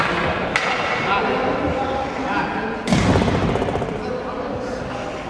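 Ice hockey practice in an indoor rink: three sharp knocks of pucks and sticks, the heaviest nearly three seconds in, each echoing through the hall, with players' voices in the background.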